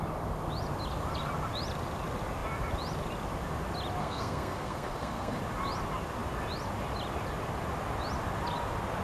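Goslings peeping: short, high, rising peeps repeated every second or so, over a steady low rumble of wind.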